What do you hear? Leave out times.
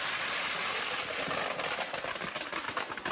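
Fireworks packed into a burning Ravan effigy going off: a dense, steady rushing hiss.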